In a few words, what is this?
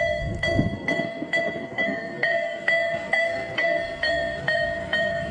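level crossing, train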